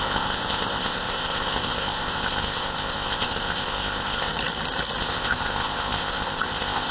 Recording of my flush refill. Korg CM300 Contact Mic. H6 Recorder.